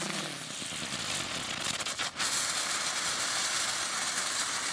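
Mercury colour-changing butterfly firecracker burning and dancing: a loud, steady hiss that breaks off for a moment about two seconds in.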